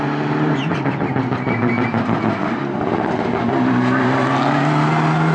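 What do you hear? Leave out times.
Mitsubishi Lancer Evolution rally cars' turbocharged four-cylinder engines revving hard on stage, the pitch climbing and dropping again and again through gear changes. It is a few separate passes cut together.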